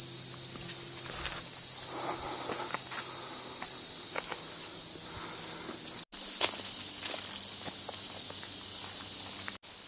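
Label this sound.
insects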